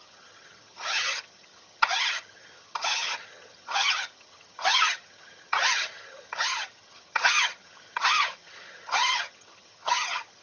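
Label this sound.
file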